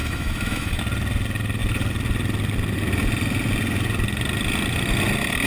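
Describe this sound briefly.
ATV (quad bike) engine running quietly at low throttle.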